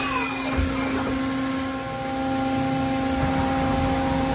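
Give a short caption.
Mazak SQT-200 CNC lathe running with a steady hum.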